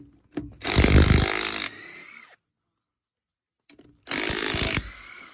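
Cordless impact wrench (rattle gun) hammering ute wheel nuts loose, in two bursts of about a second each, the motor whine falling away after each burst. A few light clicks come just before the first burst.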